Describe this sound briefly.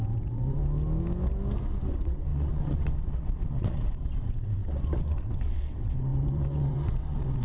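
Mitsubishi Lancer Evolution V's turbocharged four-cylinder engine, heard from inside the cabin.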